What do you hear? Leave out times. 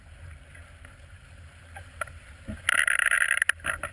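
Water rushing and slapping along the hull of a small plywood sailboat moving fast through chop, with wind buffeting the boat-mounted microphone as a steady low rumble. A few louder splashes come through.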